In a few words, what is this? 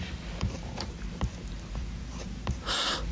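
clicks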